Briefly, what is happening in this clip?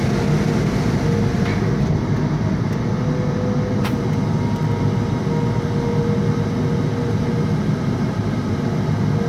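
Automatic tunnel car wash running: a steady mechanical rumble with water spraying, muffled inside a car's cabin.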